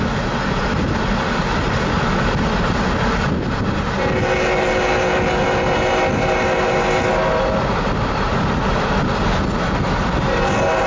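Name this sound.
train horn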